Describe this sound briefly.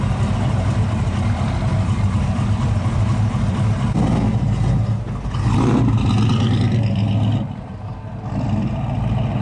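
Dodge Power Wagon 100 pickup engine running with a steady low rumble.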